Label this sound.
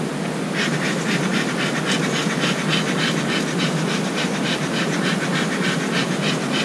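bee smoker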